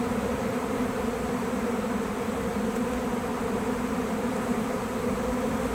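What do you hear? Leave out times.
A swarm of honey bees in flight, a dense, steady hum at one even pitch, with a few brief louder swells.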